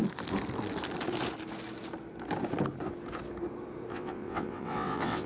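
Plastic shrink wrap crackling and crinkling as it is pulled off a cardboard box, with the box being handled, and one sharp knock a little under three seconds in.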